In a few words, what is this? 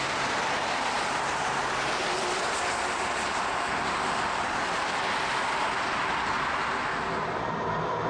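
jet airliner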